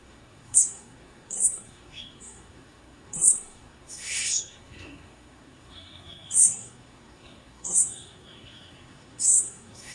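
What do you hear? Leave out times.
Palm tanager fledgling begging.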